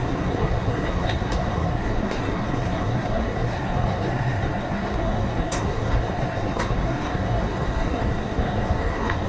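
A steady background hum with two thin constant tones, broken by a few sharp clicks and crunches from eating fried chicken with chopsticks.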